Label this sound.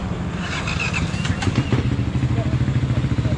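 motorbike traffic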